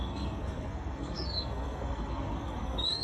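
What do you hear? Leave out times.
Caged oriental magpie-robin singing.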